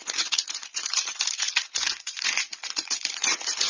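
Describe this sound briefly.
Light clicks and rustles of trading cards being handled and slipped into plastic sleeves.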